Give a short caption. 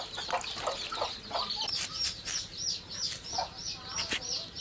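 Domestic chickens clucking.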